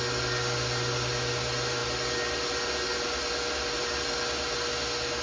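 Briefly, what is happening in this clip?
Bowl-lift stand mixer motor running with a steady, even hum while it whips a batch of homemade marshmallow.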